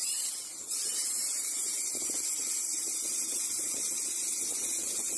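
Powerhouse handheld electric drum drain cleaner running, its motor spinning the cable with a loud steady hiss that evens out about half a second in.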